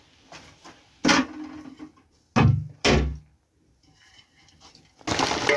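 A metal cooking pot and its lid clank three times with short ringing knocks as they are set down and handled. Near the end, hot water and boiled pieces tip out of the pot into a plastic basket with a loud splashing pour.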